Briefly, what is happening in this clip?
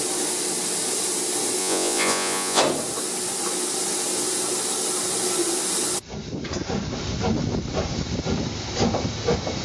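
Steam locomotive on the Harz narrow gauge blowing off steam: a loud, steady hiss.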